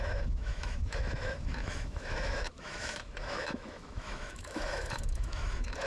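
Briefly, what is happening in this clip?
Mountain bike rattling and clicking as it rides over rough dirt singletrack, with a steady low rumble of wind on the mic.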